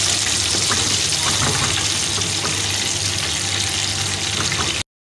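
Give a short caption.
Hot oil sizzling and crackling around flour-coated chicken breast pieces deep-frying in a pan, the chicken fried through.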